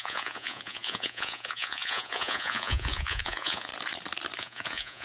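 Plastic wrapper of a Topps baseball card fat pack being torn open and crinkled by hand, a dense crackling rustle that dies away near the end as the card stack comes out.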